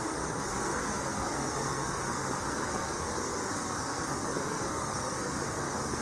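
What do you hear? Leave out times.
A steady rushing noise, even in level throughout, with no distinct events.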